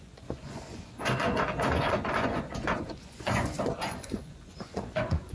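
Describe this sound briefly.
Scattered knocks and thunks of camp gear being handled at a pickup truck, with the truck's rear cab door opened and a cooler taken out.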